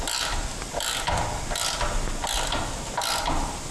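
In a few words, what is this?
ratchet wrench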